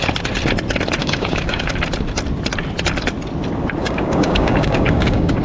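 Beach pebbles clicking and clattering in quick, irregular knocks as a caught flounder is handled and shifted about on them.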